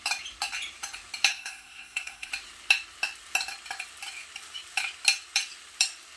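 A utensil tapping and scraping the inside of a glass bowl in a quick, irregular run of sharp clicks as sauce is emptied into a frying pan, with the pan frying faintly underneath.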